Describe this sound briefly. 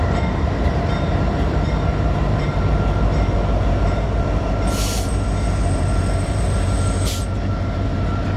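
BNSF manifest freight train rolling past, its wheels rumbling with a steady high wheel squeal.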